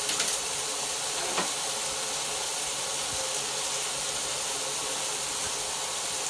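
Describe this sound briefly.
Green beans frying in an open skillet: a steady sizzle with a few sharp pops and crackles.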